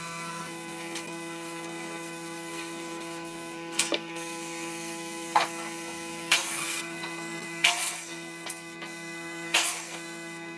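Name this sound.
hum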